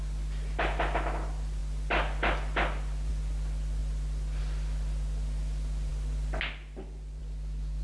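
Hard billiard-table bocce balls knocking on the table: a quick cluster of three sharp clacks, three more about a second later, then a single clack near the end. This is a thrown bocciata whose ball misses its target.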